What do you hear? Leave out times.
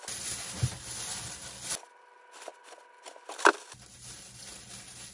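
Knocks of radishes and a knife against a stainless-steel sink.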